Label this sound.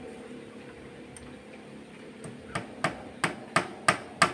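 hammer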